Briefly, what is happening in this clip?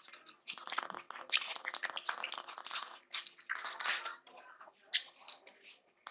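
Close-miked wet chewing and mouth smacking of dal and rice, mixed with squishing as fingers mash and gather the rice on the plate. The sounds come as quick, irregular smacks and squelches.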